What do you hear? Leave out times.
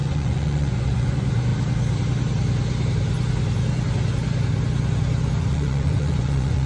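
Truck engine running steadily at low road speed, heard from inside the cab as a constant low drone.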